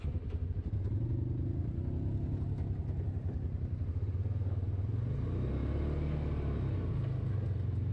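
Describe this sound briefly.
Polaris side-by-side UTV's engine running steadily under way on a dirt trail, heard from the driver's seat: a continuous low rumble.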